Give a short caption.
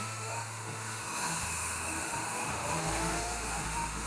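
Several 1/4-scale RC race cars' Zenoah 270RC two-stroke petrol engines revving together. Their overlapping pitches keep rising and falling as the cars pass through a corner.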